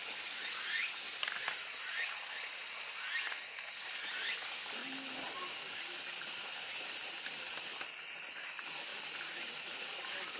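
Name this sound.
cicada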